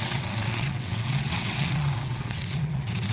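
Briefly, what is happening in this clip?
Demolition derby cars' engines revving hard and running against each other, the pitch rising and falling over and over, with a few sharp bangs.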